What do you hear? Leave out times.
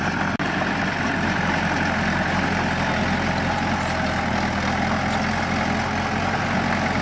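Diesel engine of heavy earthmoving machinery running steadily, its note shifting slightly a few times.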